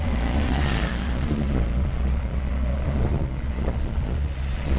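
Wind rushing over a helmet-mounted microphone on a moving motorcycle, with the motorcycle's engine running underneath. The wind swells briefly about a second in.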